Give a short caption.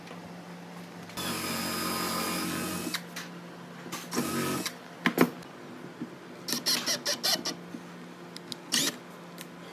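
Cordless drill running in short bursts, drilling into the edge of a wooden tabletop.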